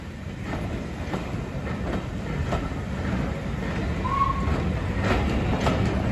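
British Railways Mark 1 passenger coaches of a steam-hauled train rolling slowly past, their wheels clicking irregularly over rail joints over a steady low rumble that grows louder toward the end. A short high tone sounds about four seconds in.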